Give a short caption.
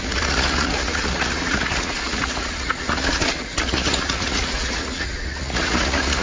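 Wind rushing over a helmet or chest camera's microphone as a downhill mountain bike rolls fast over a dirt trail, with many short knocks and rattles from the bike over rough ground.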